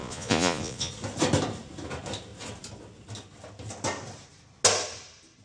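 Metal parts clicking, clinking and rattling against a metal fuel tank as a C-shaped, stud-fitted retainer ring is worked into the tank's pump opening by hand, with a louder single knock about four and a half seconds in.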